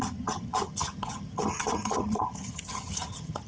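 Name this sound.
stir stick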